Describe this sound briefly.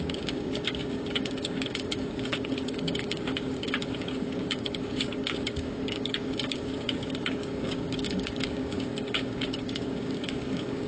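Underwater sound picked up by a submerged camera: a dense, irregular crackle of sharp clicks over a steady low hum, faint throughout.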